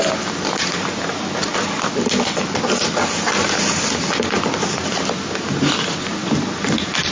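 A sheet of origami paper being folded and creased by hand, with faint irregular crinkles and short clicks as its flaps are pressed to the middle.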